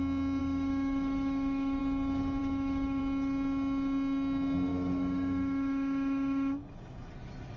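A truck horn held down in one long, steady blast at a single pitch. It cuts off abruptly about six and a half seconds in, leaving the rumble of the truck driving at highway speed.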